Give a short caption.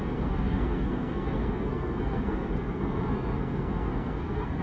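Double-stack container freight train rolling away, a steady low rumble of wagons on the track that slowly fades as the brake van recedes, with a few brief sharp clicks from the wheels and rails.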